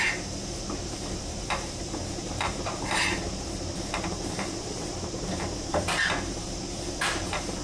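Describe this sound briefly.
Metal spoon scraping and clinking against a nonstick pan while stirring dried fenugreek leaves (kasuri methi) being dry-roasted. The scrapes are scattered and irregular.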